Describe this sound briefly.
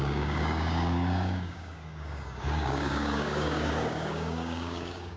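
Heavy diesel truck engines running loud through several short cuts, with engine-brake (Jake brake) bark and revving that rise and fall in pitch.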